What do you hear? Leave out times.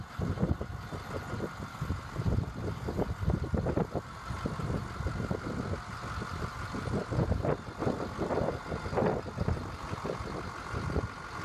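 Ford F-650 medium-duty diesel dump truck idling.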